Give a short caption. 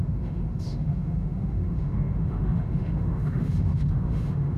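Steady low rumble of engine and road noise inside the cabin of a Mazda Demio XD, a 1.5-litre turbodiesel, while it is driven.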